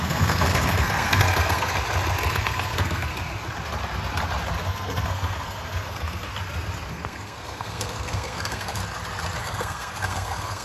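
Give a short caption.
A Bachmann HO-scale Gordon model locomotive running along its track, its small electric motor and wheels making a continuous hum.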